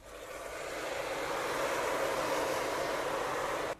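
Water, oil and cumin seed poured over rice in a hot, oiled pot, sizzling and hissing as the liquid reaches the hot base. The hiss builds over the first second, holds steady and stops suddenly near the end.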